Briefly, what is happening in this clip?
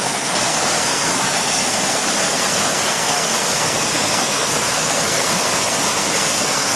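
Steady rush of white water tumbling over the rocks of a low, wide waterfall, heard close up.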